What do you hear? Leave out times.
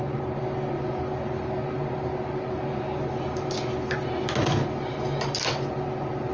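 Small hard makeup items, a palette and brushes, clicking and knocking as they are handled and set down on a table: a few scattered clicks.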